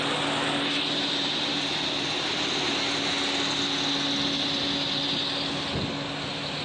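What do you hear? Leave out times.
Self-propelled diesel track maintenance machine passing at low speed: its engine runs steadily and grows louder as it approaches, with wheel and rail noise.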